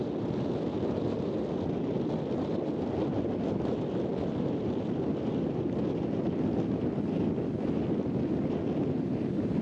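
Surf: small waves breaking in lines and washing up over a flat sandy beach, an even, unbroken rush, with wind buffeting the microphone.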